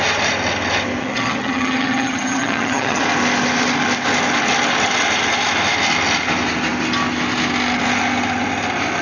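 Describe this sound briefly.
Wood lathe running as a turning tool cuts the spinning wood.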